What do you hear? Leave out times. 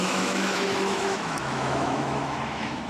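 Audi A1 driving under power, its engine note fading in, holding steady.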